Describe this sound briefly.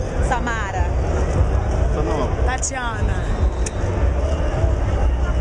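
Crowd of many voices talking and shouting over one another.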